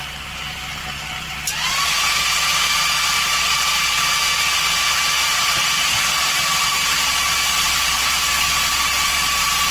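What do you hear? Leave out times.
A LASER TREE LT-K30 30 W diode laser cutting a 20 mm wooden rail with air assist: a steady hiss of blowing air together with a steady machine whine.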